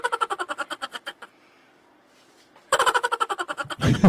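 Laughter in two bursts of rapid ha-ha pulses: one at the start that fades over about a second and a half, and another starting near the end.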